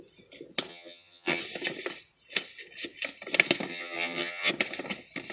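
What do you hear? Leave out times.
Paper rustling in several bursts, with small clicks and crinkles, as a greeting card is handled.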